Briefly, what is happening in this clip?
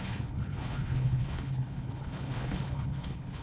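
Close handling of foldable fabric reusable shopping bags: rustling, scraping and crinkling as they are pulled from their pouches and shaken open.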